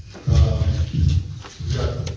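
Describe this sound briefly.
A man's low voice in three short stretches, the words indistinct.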